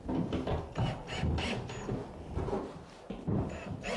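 Hands handling small metal cam-lock pins and a cordless drill on a melamine chipboard panel: light knocks and rustling, with a sharper knock about a second in and another near the end.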